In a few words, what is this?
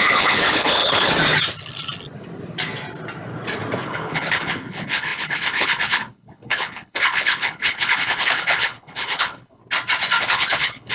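metal filing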